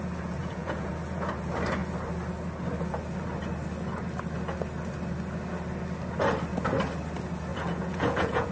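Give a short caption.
Tata Hitachi Zaxis 220 excavator's diesel engine running steadily under digging load.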